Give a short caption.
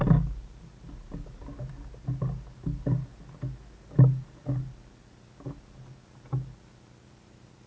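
A squirrel moving about and feeding on a wooden rail right beside the microphone: irregular knocks, bumps and scrapes, some loud, as it handles seed and shifts against the wood and camera.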